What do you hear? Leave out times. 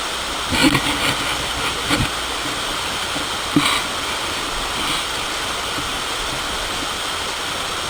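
Steady hiss of skis sliding over packed snow, heard from a skier's camera.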